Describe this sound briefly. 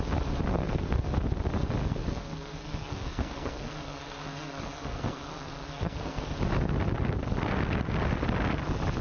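Multirotor drone's propellers whirring steadily, with heavy wind noise buffeting the microphone.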